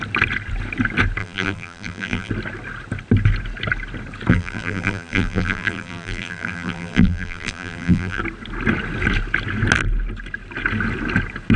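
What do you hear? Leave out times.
Kayaks being paddled on a river, heard from just above the waterline at a plastic kayak's bow: water rushing and slapping against the hull, with irregular paddle splashes and knocks.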